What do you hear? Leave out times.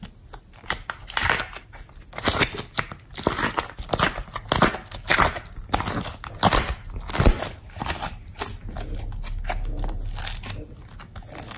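Slime being stretched, pulled and squished by hand, the sticky slime giving off quick crackling pops and snaps as it tears and unsticks.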